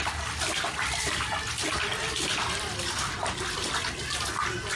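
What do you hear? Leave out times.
Water splashing and sloshing in a small inflatable paddling pool as a dog is bathed, hands scooping water up and pouring it over its back in irregular splashes.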